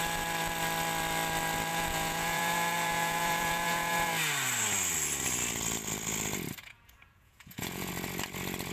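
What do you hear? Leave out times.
Small 21cc two-stroke Makita brush-cutter engine running at idle. It cuts out briefly early on.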